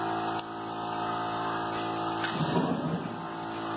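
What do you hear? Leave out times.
Steady hum of a running machine motor, holding several steady tones throughout, with a few brief knocks scattered through it.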